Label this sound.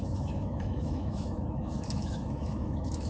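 car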